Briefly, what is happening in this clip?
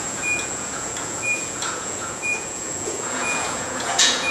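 Motorised lift of an automated greenhouse bench system running as it moves a plant-filled growing bench.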